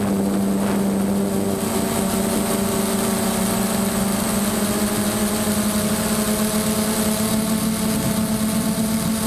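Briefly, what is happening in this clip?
DJI Phantom quadcopter's motors and propellers running steadily in flight, heard from the onboard camera with a constant rush of wind and prop wash.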